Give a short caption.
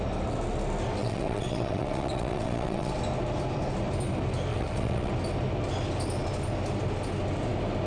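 Scania K230UB double-decker bus under way, heard from inside the upper deck: a steady engine drone and road noise with light rattling from the cabin.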